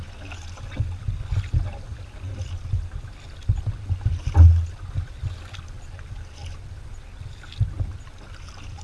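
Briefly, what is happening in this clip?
Kayak being paddled: a double-bladed paddle dipping and pulling through calm water, with a low, uneven rumble from the plastic hull and scattered small clicks and knocks.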